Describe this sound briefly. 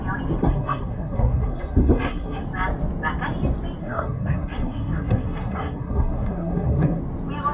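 Cabin running noise of a KiHa 54 diesel railcar under way: a steady low rumble from the engine and wheels on the rails, with a voice speaking over it.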